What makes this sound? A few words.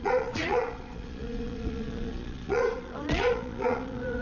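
dog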